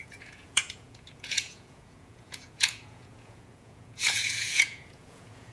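Light plastic-and-metal clicks from a Peak Design Travel Tripod's carbon fibre leg as its cam lever is opened, then a half-second scraping hiss as the lower leg sections slide out of the upper tube, and a sharp click near the end.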